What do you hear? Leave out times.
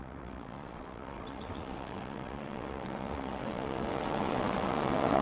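An SUV drives past on the road.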